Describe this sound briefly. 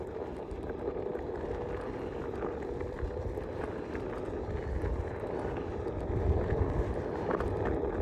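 Steady whirring hum of a Hover Air A1 Pro camera drone's propellers, over uneven low rumble.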